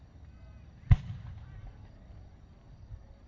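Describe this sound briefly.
Fireworks shells bursting overhead.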